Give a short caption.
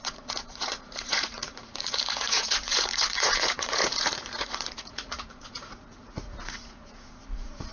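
2017 Topps Chrome Baseball trading-card pack wrappers being torn open by hand and crinkling, in several bursts.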